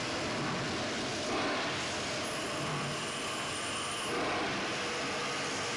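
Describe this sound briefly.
Reading T1 No. 2102, a 4-8-4 steam locomotive, moving slowly with its cylinder cocks open: a loud, steady hiss of steam blowing out at the cylinders.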